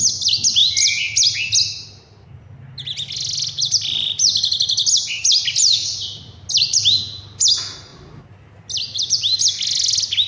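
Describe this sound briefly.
Caged grey singing finch (sanger) singing.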